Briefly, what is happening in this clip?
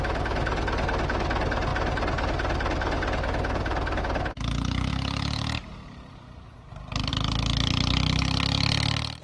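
Tractor engine sound laid over the pictures.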